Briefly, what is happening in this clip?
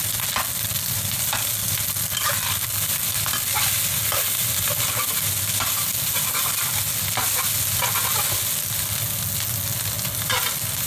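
Metal spatula scraping and knocking against a wok while stir-frying egg fried rice, in irregular strokes over a steady sizzle, with a steady low hum underneath.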